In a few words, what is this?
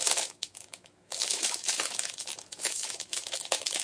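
plastic packaging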